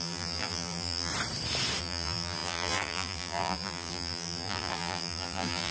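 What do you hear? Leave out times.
Night chorus of crickets and other insects, a steady high-pitched chirring, with a few faint clicks and knocks scattered through it.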